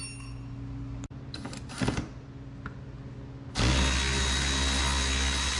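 Cordless drill/driver motor running steadily, starting about three and a half seconds in, as it backs out the T30 Torx screw holding the ATV's front fender. Before it starts, a steady low hum and a brief clatter of handling.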